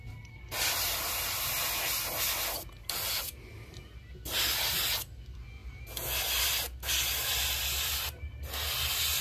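Airbrush spraying water-based airbrush paint, a steady hiss of air and paint that starts and stops as the trigger is worked, in bursts of one to two seconds with short pauses between, over a low steady hum.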